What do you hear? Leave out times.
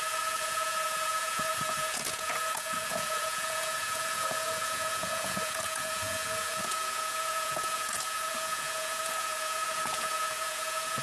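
Scattered light clicks and taps of hand tools (scissors, calipers, a craft knife) and thermal pads being handled on a wooden bench, over a steady high whine.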